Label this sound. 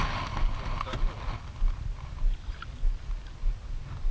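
boat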